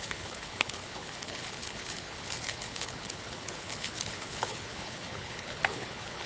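A wood fire crackling faintly, with three sharp pops.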